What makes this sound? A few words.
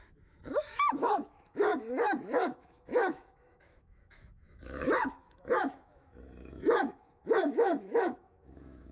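dog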